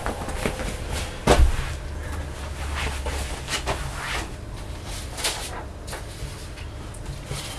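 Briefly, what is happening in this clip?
A person handling clothes and papers: rustling with scattered small knocks and clicks, and a few sharp thuds.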